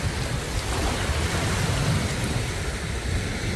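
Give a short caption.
Wind buffeting the microphone, a steady rumble that rises and falls in gusts.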